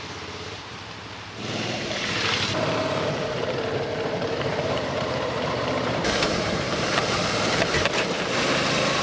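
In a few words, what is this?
motorcycle engine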